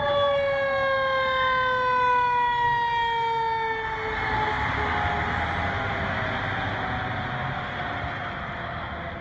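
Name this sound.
siren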